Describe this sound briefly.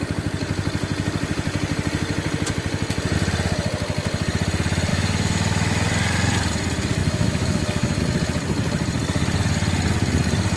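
Small motorcycle engine running steadily at low speed on a rough dirt track.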